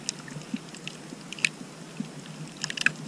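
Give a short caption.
Underwater sound on a shallow coral reef: a steady crackle of small sharp clicks.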